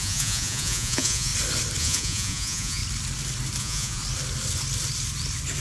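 Goat herd grazing and moving through vegetation: faint rustling and a few soft steps over a steady low rumble.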